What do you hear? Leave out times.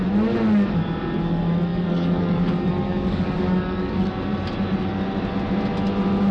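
Peugeot 205 rally car's engine heard from inside the cabin, driven hard on a snowy special stage.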